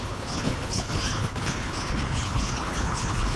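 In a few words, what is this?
bird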